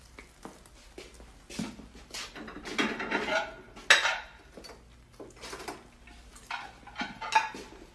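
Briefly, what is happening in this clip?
Eggs cooking in a frying pan on a gas stove, with a metal utensil stirring and scraping the pan.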